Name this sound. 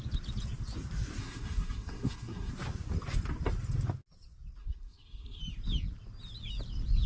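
chickens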